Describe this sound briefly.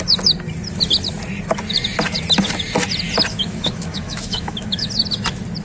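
Baby chicken chicks peeping in quick runs of high chirps that come and go in clusters, with scattered sharp taps throughout over a steady low hum.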